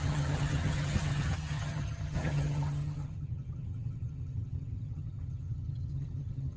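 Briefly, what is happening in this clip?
Motor vehicle engine running with a steady low hum.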